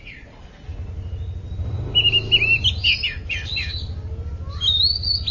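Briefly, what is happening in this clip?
Oriental magpie-robin (kacer) singing: repeated bursts of rapid, sharp, high whistled and chattering notes, in the fast stuttering 'konslet' style.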